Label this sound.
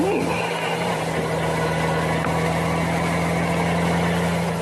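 motorcycle engine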